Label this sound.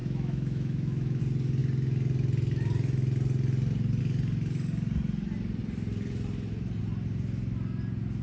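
car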